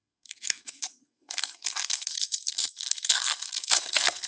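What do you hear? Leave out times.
Foil wrapper of a 2024 Topps Series 1 baseball hobby pack being torn open and crinkled by hand. A few light handling noises come first.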